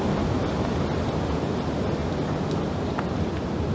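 Steady outdoor background noise, an even hiss with no tones in it, with a couple of faint ticks about three seconds in.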